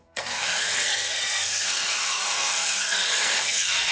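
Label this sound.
miter saw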